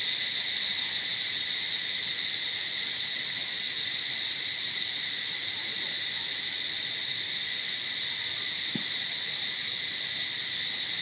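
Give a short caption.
Steady chorus of insects in the trees, a continuous high-pitched drone without breaks.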